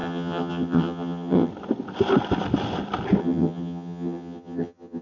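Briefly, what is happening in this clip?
Irregular crackling, rustling and light taps: plastic food-prep gloves crinkling as hands break up potato pieces on a plate.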